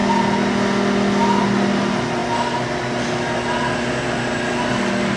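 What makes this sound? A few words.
motor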